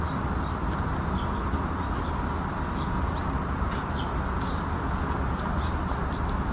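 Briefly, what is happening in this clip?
Steady outdoor background hiss with scattered brief, high bird chirps.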